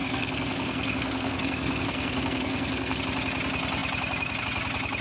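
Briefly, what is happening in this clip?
Engine of a sludge suction pump running steadily, pumping mud out of a water-intake basin.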